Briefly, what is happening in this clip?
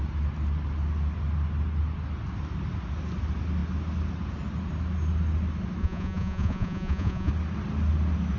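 Steady distant road traffic with a low rumble.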